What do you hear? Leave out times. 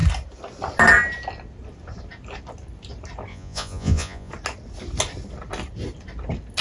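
Close-miked eating sounds of a person eating curry and rice by hand: wet chewing, lip smacks and mouth clicks, many short and sharp in a row.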